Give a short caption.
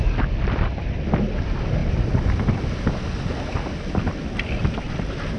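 Wind buffeting an action camera's microphone while skiing downhill at about 20 km/h, a steady low rumble with the hiss of skis sliding over snow. Scattered small clicks and scrapes run through it.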